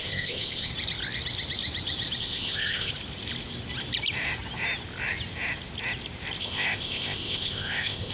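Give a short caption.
Outdoor ambience of a steady, high-pitched insect drone with birds chirping in repeated short calls over it.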